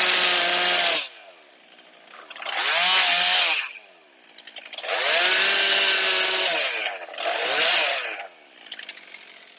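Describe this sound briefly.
Stihl MS362 two-stroke chainsaw revving and cutting brush in four bursts.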